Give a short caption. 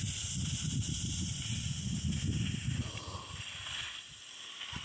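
Skis hissing and scraping over packed snow as the skier runs downhill.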